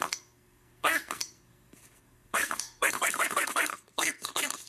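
Pink cat-shaped Oshaberi Piropiro Doubutsu squeeze toy being squeezed, pushing air out through its mouth as its blowout tongue unrolls. It gives squeaky, voice-like cries that bend in pitch: a short one about a second in, then a string of them from about two and a half seconds in until near the end.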